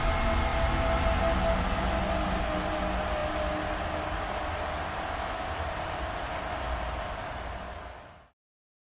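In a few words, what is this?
drone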